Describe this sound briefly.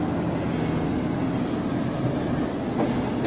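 SDLG crawler excavator's diesel engine running steadily under working load, its note shifting as the boom and bucket move, with a few sharp knocks along the way.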